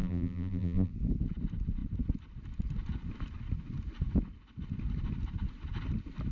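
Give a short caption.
Mountain bike clattering over a rough stone track: a dense, irregular run of low knocks and rumble from the tyres striking rock and the bike shaking over it.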